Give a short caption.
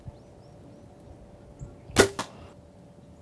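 Compound bow shots.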